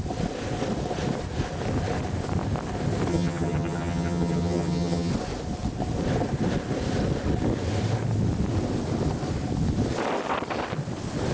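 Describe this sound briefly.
Wind buffeting the microphone on a run down a ski slope, mixed with the rasp of sliding over snow.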